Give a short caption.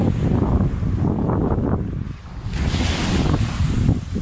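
Wind buffeting the microphone with a steady low rumble, over small sea waves washing up a sandy shore.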